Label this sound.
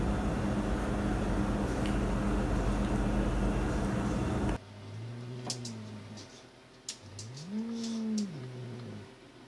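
cat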